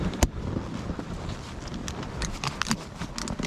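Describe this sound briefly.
Crunching of boots in packed snow and scattered clicks and knocks of ski gear, over a low rumble of movement on a helmet-mounted camera.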